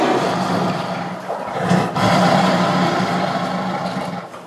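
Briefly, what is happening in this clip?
Tiger growling and roaring in three long growls with short pauses between them.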